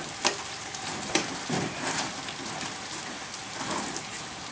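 Steady hiss of rain, broken by a few sharp knocks and bumps in the first half as a refrigerator is shoved through a doorway.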